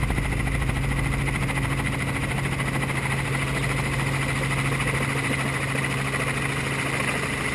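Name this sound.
helicopter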